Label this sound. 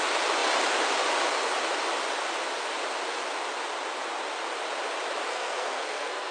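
starling flock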